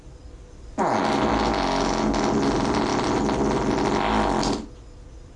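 One long, buzzy fart lasting nearly four seconds, starting about half a second in and falling in pitch at its onset before holding steady.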